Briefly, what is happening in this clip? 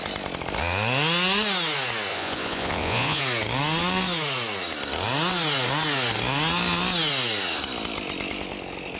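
Chainsaw limbing a fallen spruce.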